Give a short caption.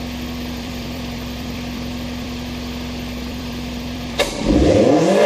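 2000 Toyota Previa's 2.4-litre four-cylinder engine idling steadily.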